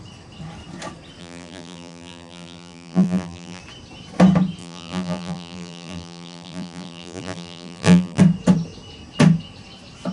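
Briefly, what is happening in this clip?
Hammer blows on wood as slats are fixed onto a bamboo bed frame.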